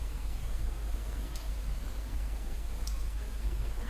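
Two faint, short clicks about a second and a half apart over a steady low hum.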